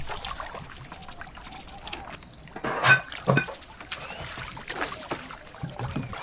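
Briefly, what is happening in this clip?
Long thin wooden rolling pin (oklava) rolling out a sheet of starch-dusted yufka dough on a wooden board.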